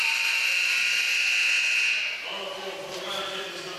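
Gym scoreboard horn at the scorer's table sounding one long, steady, high-pitched blast of about two seconds during a stoppage in play.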